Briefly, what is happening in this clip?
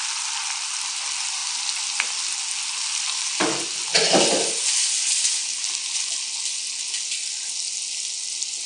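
Very hot canola oil sizzling and bubbling over chili, paprika, sugar and sesame seeds in a glass measuring cup, stirred with a metal spoon. The sizzle slowly dies down as the oil cools.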